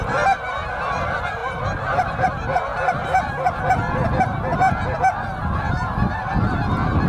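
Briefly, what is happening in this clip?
A large flock of geese honking, a continuous din of many overlapping calls with no break.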